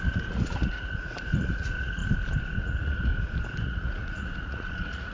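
A chorus of frogs calling from the pond: one unbroken, high-pitched trill that holds steady, over an irregular low rumble.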